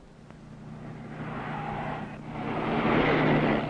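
Street traffic: two cars pass one after the other, the second louder, each swelling and fading, over a steady low engine hum.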